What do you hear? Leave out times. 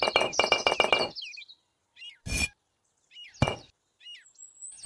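Miniature clay bricks clacking as they are handled.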